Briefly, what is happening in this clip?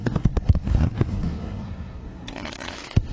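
Aerial fireworks display.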